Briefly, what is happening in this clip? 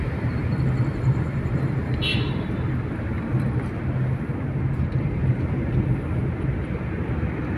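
Road and engine noise heard inside a moving car's cabin: a steady low rumble.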